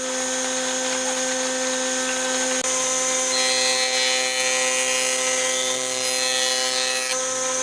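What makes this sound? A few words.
jointer-planer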